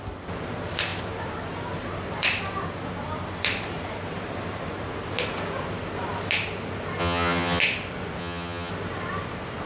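Kitchen knife cutting pork belly into chunks, the blade knocking sharply on the surface beneath at each cut, six times.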